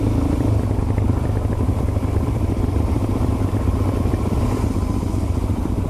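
Motorcycle engine running steadily while riding at road speed, heard from on the bike with wind rushing over the microphone; the engine note changes slightly about half a second in.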